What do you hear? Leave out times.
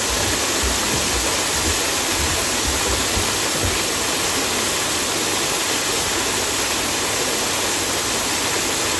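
Waterfall pouring down a rock face onto rocks: a steady, even rush of falling water.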